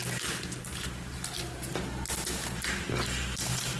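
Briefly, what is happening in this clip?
Hands kneading and stretching a big mass of slime packed with foam beads: irregular crackles and crunches as the beads and sticky slime are squeezed.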